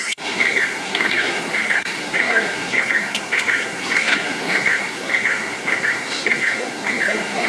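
A rhythmic chirping call repeated about twice a second, each note a quick rattle of clicks, over a steady outdoor hiss, with a few faint higher chirps among it. The sound drops out briefly just after the start.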